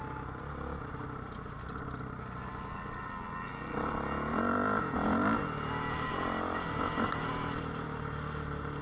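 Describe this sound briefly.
Off-road motorcycle engine running steadily while riding a dirt trail.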